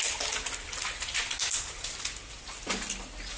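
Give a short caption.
Wet slapping, crackling and splashing from a netful of live fish, snakeheads, catfish and eels, wriggling and flapping in mud and water and being handled. It comes as a scatter of many short, sharp wet clicks and slaps.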